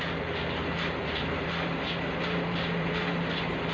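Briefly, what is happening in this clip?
Elliptical cross trainer in use.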